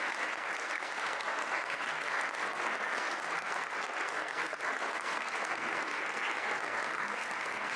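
Lecture audience applauding: steady, sustained clapping of many hands in a hall.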